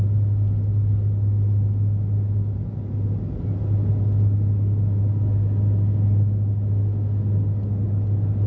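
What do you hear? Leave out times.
Cabin noise of a Porter Airlines Dash 8 Q400 turboprop moving on the ground.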